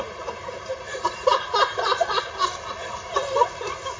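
Several people laughing, with chuckles and snickers in short, broken bursts.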